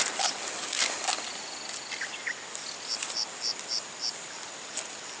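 A few short sharp clicks in the first second and a half, then an insect in the streamside grass chirping in short high pulses, about three a second, for a second or so.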